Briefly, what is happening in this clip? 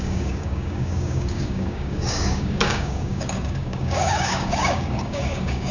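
Old steel electric-guitar strings being pulled free at the bridge and tailpiece of a Fender Jaguar: faint scattered scraping and rustling of the loose strings, with a few small metallic clicks, over a low steady hum.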